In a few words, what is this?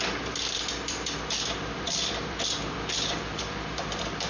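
ratchet wrench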